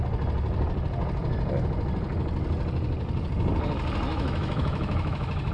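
Steady low rumble of wind buffeting the camera's microphone on an open boat, with faint voices in the background.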